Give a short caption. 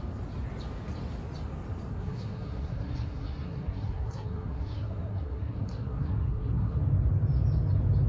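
Outdoor ambience.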